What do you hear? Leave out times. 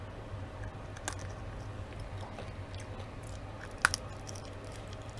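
Close-up biting and chewing of crispy deep-fried chicken.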